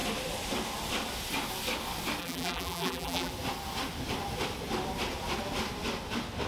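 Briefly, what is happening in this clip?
Three-cylinder steam locomotive (Peppercorn A1 Pacific 60163 Tornado) pulling away under steam: a steady hiss of steam.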